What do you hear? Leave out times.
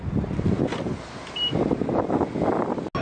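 Parking-lot car noise, a low steady rumble.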